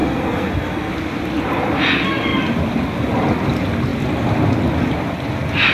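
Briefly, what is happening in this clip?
Fast-flowing flash-flood water rushing through a residential street: a steady wash of noise, with wind buffeting the microphone.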